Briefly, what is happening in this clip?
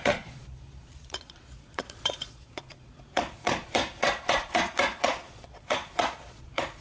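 Claw hammer striking a steel wood chisel, cutting a recess into a wooden door jamb. A few single strikes.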